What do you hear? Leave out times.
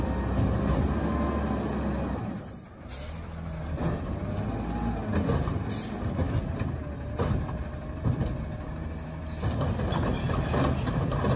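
McNeilus Meridian front-loader garbage truck on an Autocar ACX chassis running hard to drive its hydraulics while its Curotto-Can arm tips a recycling cart and sets it back down, with a wavering whine and several sharp clanks.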